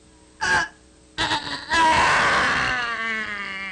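A woman retching: a short gasp, then about two seconds in a loud, rough heave that runs into a long drawn-out groan, slowly sinking in pitch.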